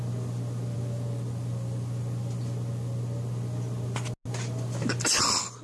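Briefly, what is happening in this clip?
Steady low appliance hum, like a fan or air conditioner.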